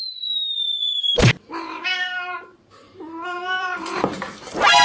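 A cat meowing in two drawn-out, wavering calls, then a louder one near the end. Before them, a high tone glides down and ends in a sharp knock.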